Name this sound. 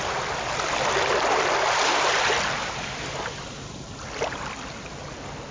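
waves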